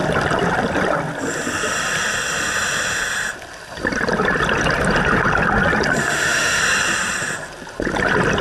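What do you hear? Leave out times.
Scuba regulator breathing underwater.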